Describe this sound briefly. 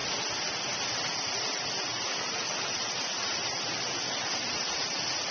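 Small waterfall pouring into a pool: a steady, even rush and splash of falling water.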